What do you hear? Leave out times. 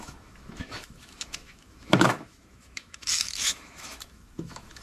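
Hand tools working loose the bolt of a car air-conditioning expansion valve: a run of irregular metallic clicks and clinks.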